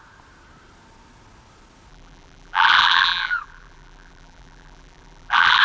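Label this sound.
fennec fox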